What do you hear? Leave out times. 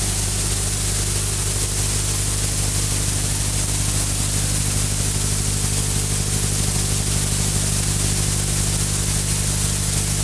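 Steady hiss with a low electrical hum beneath it and no other sound: the noise floor of an analogue video tape transfer.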